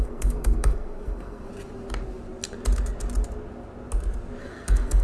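Typing on a computer keyboard: irregular key clicks at an uneven pace, over a faint steady hum.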